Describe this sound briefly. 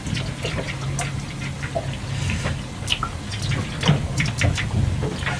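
Light clicks and scrapes of a utensil working an omelette in a frying pan on a gas stove, with a faint frying sizzle, over a steady low hum.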